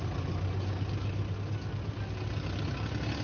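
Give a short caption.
Diesel tractor engine running steadily, heard from the driver's seat close to the upright exhaust stack: a deep, even drone.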